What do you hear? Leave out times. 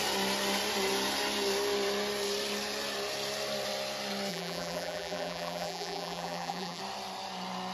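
Diesel Dodge Ram pickup engine at full throttle, dragging a weight-transfer sled in a truck pull.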